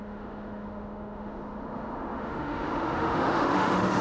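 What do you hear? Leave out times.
The twin-turbo 4.0-litre V8 of an Aston Martin DBX 707 SUV driving past several times, its engine note and tyre noise swelling and fading with each pass.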